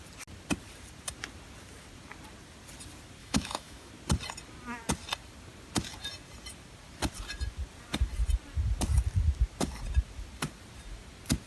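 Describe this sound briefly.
Machete blade chopping into hard, dry soil to dig a small hole.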